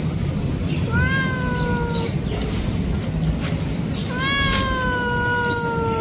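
Tabby cat meowing twice: two long, drawn-out meows that fall slightly in pitch, the second lasting about three seconds.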